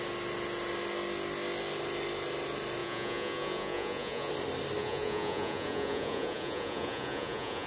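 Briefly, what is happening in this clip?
Electric abrasive cut-off saw (drop saw) grinding through steel: a steady, loud motor-and-disc noise.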